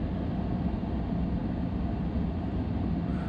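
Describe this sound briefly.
Pickup truck engine running, heard from inside the cab: a steady low rumble with a rushing hiss over it.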